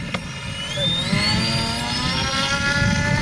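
RC seaplane's pylon-mounted propeller motor throttling up for a takeoff run: a whine rising steadily in pitch from about half a second in, then holding high near the end.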